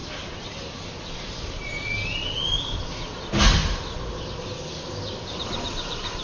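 A kitten scrambling into a pet bed, with a single soft thump about three and a half seconds in as it lands. A thin, high, rising chirp comes about a second before the thump.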